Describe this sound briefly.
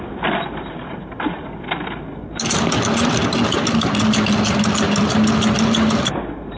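MIT Cheetah quadruped robot running: a steady electric motor whine with rapid mechanical clattering from its legs and feet. This comes in three louder stretches, with fainter clatter between them.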